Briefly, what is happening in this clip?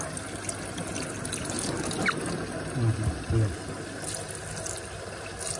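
Water trickling steadily out of a hole in the tub of an LG F14WD84EN0 washer-dryer and dribbling down into the base pan: a leak while the machine fills.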